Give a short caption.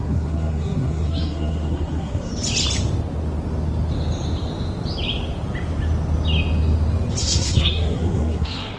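Wild birds chirping and calling in short, high notes.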